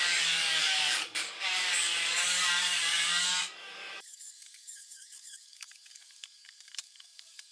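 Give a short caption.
Handheld rotary cutting tool running with a steady whine, its bit grinding into the fogger's hard potting compound in two loud spells.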